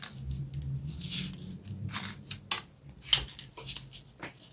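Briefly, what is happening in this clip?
Folded paper triangle modules for 3D origami handled and pushed onto a ring of other modules.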